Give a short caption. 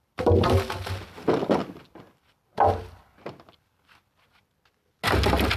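Wood being cut and broken: branches and saplings cracking and snapping in about nine short bursts of sharp knocks, with quiet gaps between.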